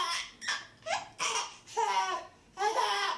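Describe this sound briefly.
Baby, nearly five months old, laughing in a run of short bursts, one after another.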